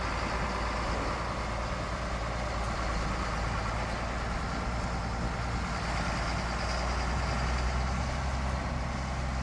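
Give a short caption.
A large engine or machinery running steadily with a deep, constant drone.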